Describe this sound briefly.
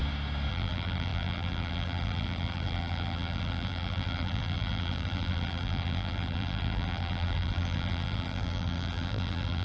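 Portable generator engine running at a steady speed, powering the vacuum used to suck the bumblebees out of their nest.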